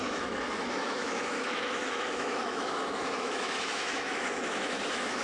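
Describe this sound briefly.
Austerity 0-6-0 saddle tank steam locomotive working hard past, with a steady beat of exhaust chuffs.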